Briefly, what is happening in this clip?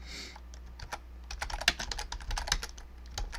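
Typing on a computer keyboard in quick bursts of keystrokes with short pauses between them.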